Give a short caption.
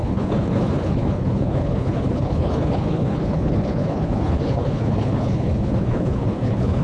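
Outboard motors of a Sea Hunt center-console boat running at speed through choppy inlet water, mixed with wind on the microphone and the rush of waves and spray.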